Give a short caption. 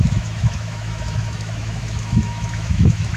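Water splashing and trickling from a model paddle steamer's turning paddle wheels, over a steady low hum.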